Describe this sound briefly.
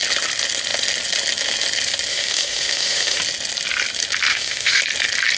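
Chicken pan-frying in oil in a lidded pan, a steady sizzle.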